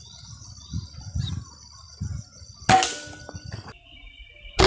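Two sharp rifle shots about two seconds apart, each followed by a short ringing tail.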